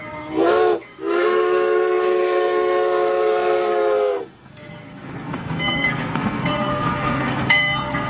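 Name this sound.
steam train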